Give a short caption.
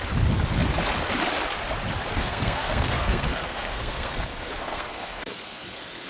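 Strong wind buffeting the microphone over choppy lake water, with a steady rushing hiss of wind and waves.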